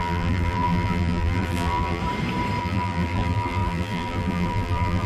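Talgo 8 passenger cars of an Amtrak Cascades train rolling past as the train departs: a steady, rumbling clatter of wheels on the rails. A steady high-pitched tone runs alongside it.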